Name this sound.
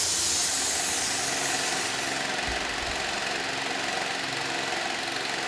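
hose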